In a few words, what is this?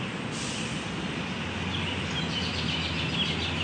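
outdoor ambience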